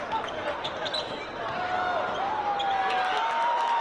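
Basketball being dribbled on a hardwood court, a run of sharp bounces, over arena crowd voices. From about halfway in a single voice holds one long call that grows louder.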